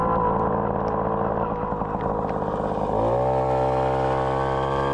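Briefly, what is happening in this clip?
Tomos XL 45 moped's small two-stroke engine running through a Tecno Bullet exhaust.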